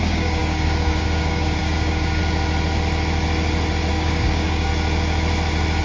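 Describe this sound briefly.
Diesel engine of a Jungheinrich DFG670 forklift running steadily while the mast raises the forks.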